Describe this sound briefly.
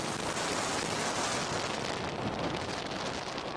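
Wind rushing over the microphone of a moving motorcycle, a loud steady noise that covers any engine sound.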